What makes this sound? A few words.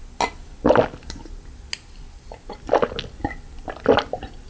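chewing and drinking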